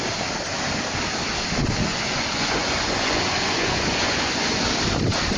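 Steady rushing noise with wind buffeting the microphone, giving low thumps about one and a half seconds in and again near the end.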